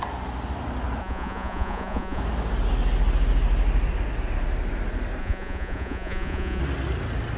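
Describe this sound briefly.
Street traffic: motor vehicles passing at close range.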